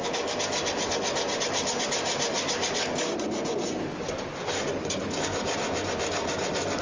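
Hand-sanding cured body filler (Bondo) at the edge of a car's grille opening with a folded sheet of sandpaper, in rapid back-and-forth scraping strokes.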